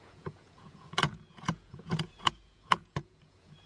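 A quick, irregular run of about seven sharp clicks and knocks close to the microphone: handling noise from gear being moved.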